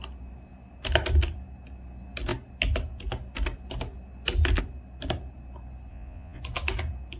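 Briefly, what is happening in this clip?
Computer keyboard being typed on: irregular key clicks, several quick runs of keystrokes with short pauses between them, as an email address is keyed in.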